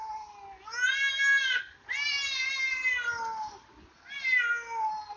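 Two cats yowling in a territorial standoff: a run of long, drawn-out wailing calls, one after another, the loudest about a second and one and a half seconds in.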